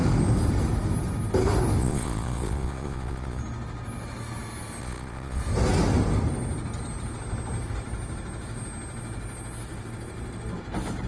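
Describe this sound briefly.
Garbage truck's diesel engine running steadily, with a reversing beeper sounding on and off and several loud hissing, noisy bursts.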